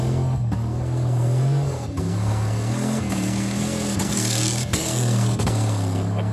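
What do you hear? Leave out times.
Dodge Durango's V8 engine revving hard, its pitch rising and falling in waves while the truck spins donuts with its tyres spinning on loose dirt.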